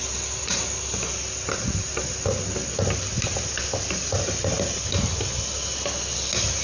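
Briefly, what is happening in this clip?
Diced chicken frying in ghee with garlic paste, a steady sizzle as the chicken gives off its water. Irregular clicks and scrapes of a wooden spatula stirring against the metal pot.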